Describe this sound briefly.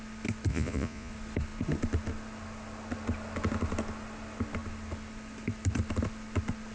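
Computer keyboard keys pressed in short irregular runs of clicks, with a faint steady hum underneath.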